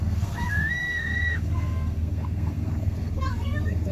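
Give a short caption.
Motorboat engine running steadily underway, a low drone with water rushing along the hull.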